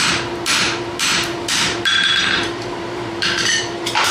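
Hand hammer striking a red-hot draft horseshoe on an anvil, about two blows a second. The fifth blow rings, then comes a short pause before two more blows.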